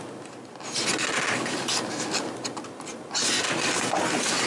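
Soft paper rustling as the pages of a hardcover picture book are handled and turned, once about a second in and again more steadily in the last second and a half.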